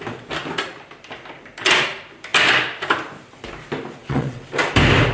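The locks of an apartment front door are worked by hand: a run of sharp metal clicks and rattles as the bolts are turned and slid. Near the end there is a loud thump.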